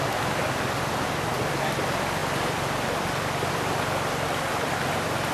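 Steady rushing of a stream: an even, unbroken hiss with nothing standing out from it.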